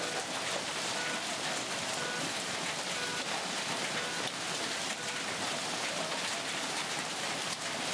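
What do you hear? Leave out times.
Hail mixed with heavy rain pelting the pavement and parked cars: a dense, steady hiss of countless small impacts.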